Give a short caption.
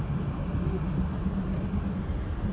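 Steady low rumble of a car's engine and tyres heard from inside the cabin while driving over a snow-covered road.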